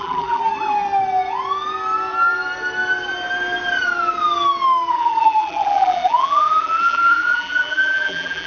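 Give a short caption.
Fire truck siren wailing loudly.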